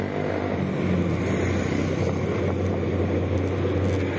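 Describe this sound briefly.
Motorcycle engine running steadily while riding, under steady wind and road noise on the microphone.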